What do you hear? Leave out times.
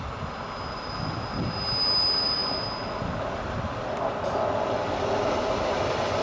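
A Pacer diesel railbus (Class 142) and its coaches running along curved track, with thin high-pitched wheel squeal over the rumble and clatter of the wheels.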